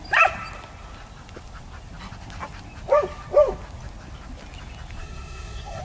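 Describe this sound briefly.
Dog barking in rapid, excited bursts while playing.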